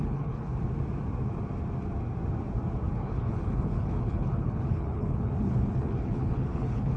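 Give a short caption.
Straight-piped 2008 BMW 535i's N54 twin-turbo 3.0-litre inline-six running at a steady highway cruise, heard from inside the cabin: a continuous low exhaust drone whose pitch shifts only a little, over road noise.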